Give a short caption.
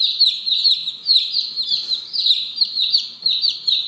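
A brood of Light Brahma chicks peeping continuously, a dense chorus of short, high, downward-sliding cheeps.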